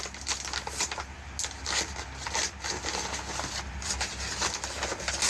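Gift wrapper crinkling and rustling as it is handled and opened by hand, in irregular sharp crackles, over a steady low hum.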